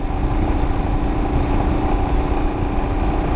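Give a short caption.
Royal Enfield Himalayan motorcycle's single-cylinder engine running steadily under way, with a constant low rumble and a steady engine note that changes little.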